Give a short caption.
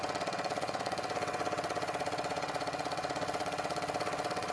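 Hydraulic press pump running steadily under load with a fast, buzzing hum as the ram presses down on a small model airplane engine.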